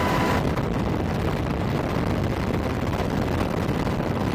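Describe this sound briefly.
Steady, unbroken roar of HH-60G Pave Hawk helicopter rotors and turbine engines.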